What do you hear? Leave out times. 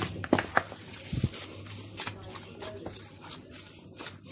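A hand kneading a moist ground-meat köfte mixture in a plastic bowl.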